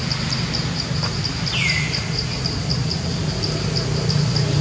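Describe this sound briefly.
Steady, high-pitched insect trill with a rapid even pulse, from a cricket or cicada chorus.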